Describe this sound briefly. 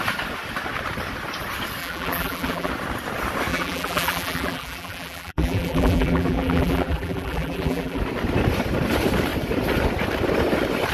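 Shalimar Express passenger train running at speed, heard from on board: a steady rumble and rattle of the wheels on the rails.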